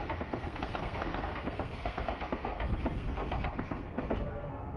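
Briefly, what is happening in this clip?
JR East's E001 Train Suite Shiki-shima cruise train running past on the rails.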